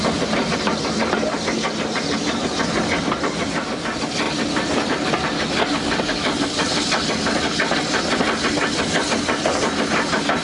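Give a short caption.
A steam-hauled passenger train heard from a carriage window: steady rumble and clatter of the coach wheels on the rails.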